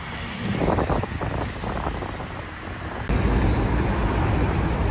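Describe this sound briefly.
City street traffic noise with wind on the microphone.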